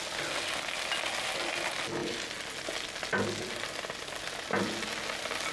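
Chicken wings sizzling in oil on a Blackstone flat-top griddle, with three short clacks of metal tongs a little over a second apart in the second half as the wings are lifted into a glass bowl.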